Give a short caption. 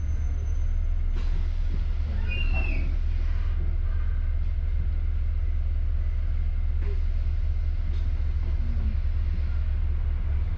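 Interior of a moving city bus: steady low rumble of engine and road noise.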